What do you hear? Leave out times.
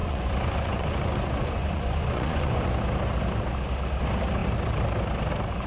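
Starchl U-1200 lorry-mounted drum wood chipper running and chipping logs fed by its crane: a loud, steady machine noise with a deep engine drone underneath.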